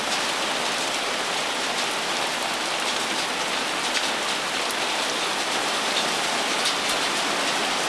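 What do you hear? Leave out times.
Steady rain mixed with hail, pouring down on a wooden deck, with many scattered sharp clicks of hailstones striking the deck and railing.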